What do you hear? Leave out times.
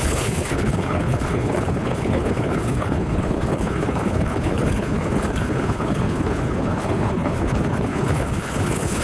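Wind buffeting the microphone of a handlebar-mounted camera on a moving bicycle, over a steady low road rumble.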